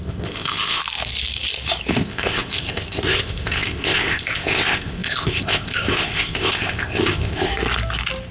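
Close-up crunching of crispy fried chicken being eaten: a loud crunchy bite about half a second in, then repeated crisp crunches as the breaded coating is chewed.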